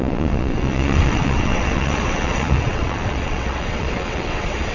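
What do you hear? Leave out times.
Static fire of SpaceX Super Heavy Booster 7's seven Raptor rocket engines.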